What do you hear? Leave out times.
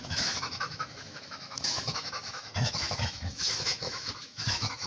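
Dog panting and sniffing close to a kitten.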